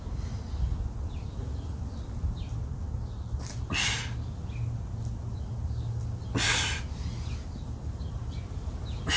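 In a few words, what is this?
breathing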